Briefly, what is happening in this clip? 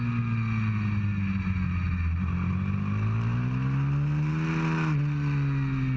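190cc single-cylinder four-stroke pit bike engine at racing speed, heard from a camera on the bike. The revs climb and fall again and again as it accelerates out of corners and slows into them, with quick dips at gear changes. Wind rushes over the microphone throughout.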